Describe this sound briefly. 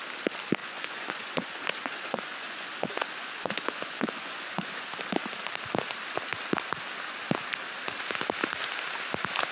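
Steady rain.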